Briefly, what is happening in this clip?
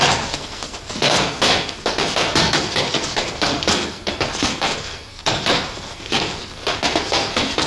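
Boxing gloves hitting an 80-kilo heavy punching bag.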